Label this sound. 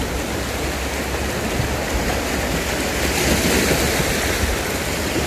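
sea waves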